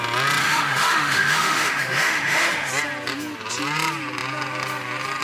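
The small two-stroke petrol engine of a large-scale RC buggy, running hard and loud. It cuts in suddenly, and its pitch wavers up and down as the throttle is worked.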